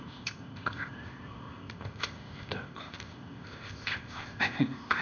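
Table knife and fork clicking and scraping on a plastic cutting board while cutting a salted fish fillet: scattered light taps. A brief voice sound near the end.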